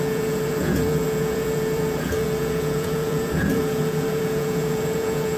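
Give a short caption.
Laser cutter running while cutting slots in a wooden sheet.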